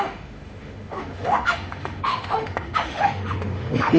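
Two dogs barking and yipping in short, quick bursts at a gate; a person's voice starts near the end.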